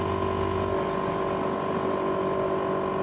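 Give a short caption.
ASUS X543UA laptop's cooling fan running flat out with a steady, many-toned whine that the owner likens to a jet engine.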